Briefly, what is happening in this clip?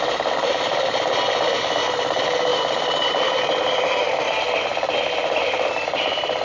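Battery-powered toy car's small electric motor and plastic gears whirring with a steady rattle as the lifted wheels spin, driven by the car's sound feature.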